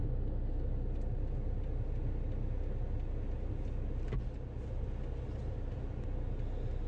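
Steady low rumble of a car driving, engine and road noise heard inside the cabin, with one sharp click about four seconds in.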